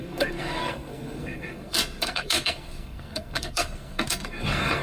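A quick run of sharp clicks and taps in the middle stretch, about eight in two and a half seconds, as hands handle a freshly strung badminton racket on its stringing machine, with light rustling of the strings before and after.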